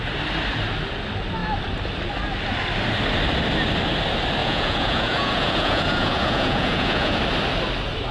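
Sea surf washing onto a sandy beach, a steady rushing noise that grows louder about halfway through as a wave breaks, with faint distant voices of people in the water.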